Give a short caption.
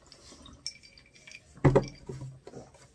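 Irregular light clicks and taps coming in clusters.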